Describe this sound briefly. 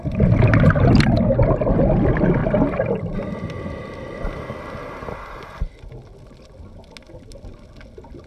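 Scuba diver's breathing through a regulator, heard underwater.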